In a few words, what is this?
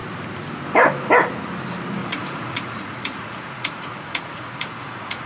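dog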